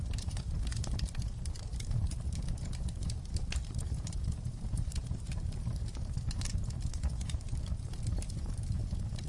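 Wood fire crackling in a fireplace: irregular sharp pops and snaps from the burning logs over a steady low rumble of the flames, with one louder pop about halfway through.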